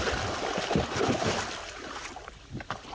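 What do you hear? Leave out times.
Water splashing and churning as a cast net is hauled up out of a pond.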